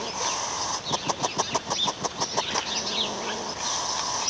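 An angry hedgehog, curled up with its spines raised, snorting and huffing in a rapid run of short puffs, about seven a second, from about a second in to nearly three seconds in. These are the defensive snorts of an alarmed hedgehog.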